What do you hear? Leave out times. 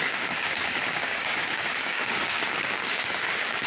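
Steady heavy rain, a dense patter of close drops that keeps up without a break.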